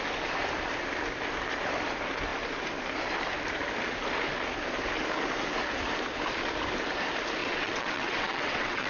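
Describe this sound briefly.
Bicycle riding noise heard from a bike-mounted action camera: a steady rush of tyres rolling over the road surface and wind on the camera's microphone, dotted with frequent small clicks and rattles.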